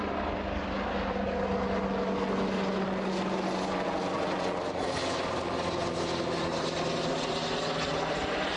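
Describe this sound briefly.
Large twin-turbine Super Puma-type helicopter flying past.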